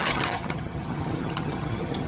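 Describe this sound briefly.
Frozen meatballs dropped by hand, a few at a time, into a stainless steel pot of pasta sauce, making irregular clicks and knocks throughout.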